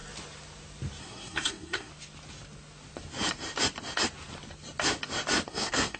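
A stiff animal hide being rubbed and worked by hand against a wooden frame during hand tanning: rasping strokes, a few scattered at first, then a steady run of about two or three a second from halfway through.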